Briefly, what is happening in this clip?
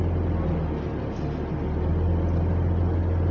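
Double-decker bus in motion, heard from the upper deck: the electric engine cooling fan holds a steady whine on one pitch, not following engine speed.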